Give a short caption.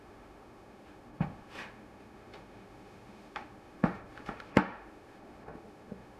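Scattered plastic clicks and knocks as soap-batter mixing bowls and a clear plastic mold are moved and set down on a tabletop, about seven in all.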